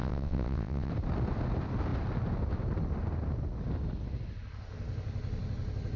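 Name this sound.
motorcycle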